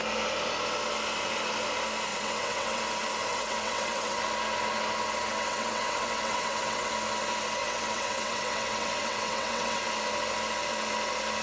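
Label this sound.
industrial mixer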